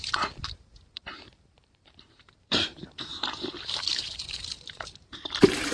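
A person vomiting: wet retching and splattering in ragged bursts. A near-silent gap of about two seconds falls in the middle, and a dense, louder gush comes near the end.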